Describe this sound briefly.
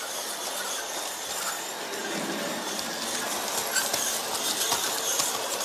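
Large-scale electric model train running around a circle of track: the steady rolling hum of its motor and wheels, with sharp clicks as the wheels cross the rail joints.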